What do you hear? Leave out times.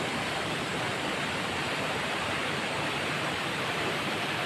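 Stihl MS 382 two-stroke chainsaw idling.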